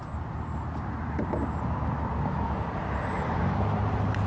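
Golf club striking a ball off the tee: a single sharp click near the end, over a steady low rumble. Two short clicks come about one and a half seconds in.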